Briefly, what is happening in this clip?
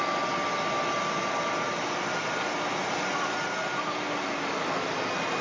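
Large wheel loader's diesel engine running hard under load, a steady, loud, even noise, with a faint high whine slowly rising and falling above it.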